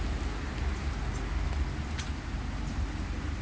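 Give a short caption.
Steady rain hiss, with scattered drop-like ticks and a low rumble underneath.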